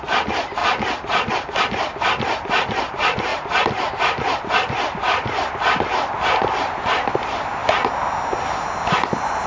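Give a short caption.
Stand-up hand pump with a hose inflating an inflatable paddleboard seat.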